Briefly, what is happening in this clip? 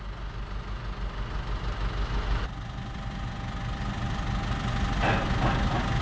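Heavy machinery engine running steadily with a low pulsing rumble.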